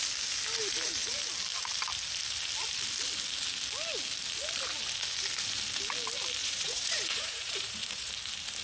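Chops sizzling on a hot stone slab over a wood fire, a steady hiss of frying fat. Metal tongs click and scrape as they lift the chops off the stone, with one sharp click about seven seconds in.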